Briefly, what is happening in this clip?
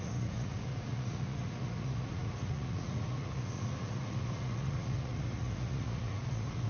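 Refrigerated display case running.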